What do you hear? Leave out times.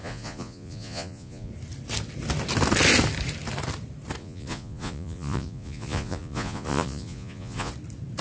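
Woven bamboo bird trap creaking and rustling against dry leaf litter as it is handled and pressed flat by hand.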